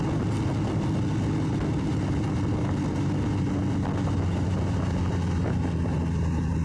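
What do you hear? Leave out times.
Motorcycle engine running while under way.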